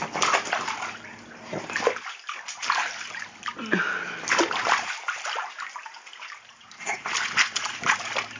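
A baby's hands slapping and paddling at pool water, making irregular splashes and sloshing.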